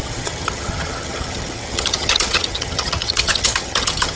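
Typing on a computer keyboard: a few scattered key clicks, then a quick, irregular run of keystrokes from about two seconds in.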